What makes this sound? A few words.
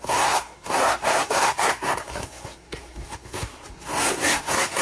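sandpaper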